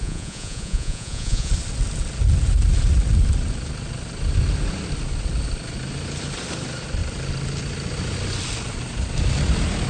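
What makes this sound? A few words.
diesel engine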